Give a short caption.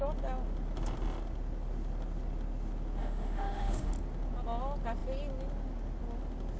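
Steady low engine and road rumble heard from inside a moving car's cabin, with brief snatches of talk between the occupants.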